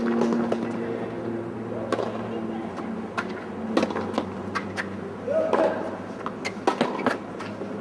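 Tennis rally on a hard court: sharp pops of the ball off rackets and court every second or two, the loudest a quick pair about seven seconds in. Brief voices come in between.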